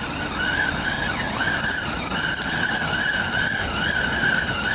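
Spinning reel being wound in against a hooked fish: a faint whirring that rises and falls about twice a second with each turn of the handle.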